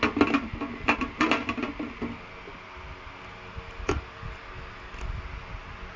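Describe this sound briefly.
Plastic lid of an electric sauna steamer being fitted onto its water tank.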